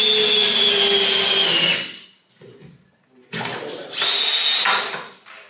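Power drill running while a ceiling stringer is being installed. One long run with a whine that drops slightly in pitch stops about two seconds in, followed by two shorter runs, one about three and a half seconds in and one near the end.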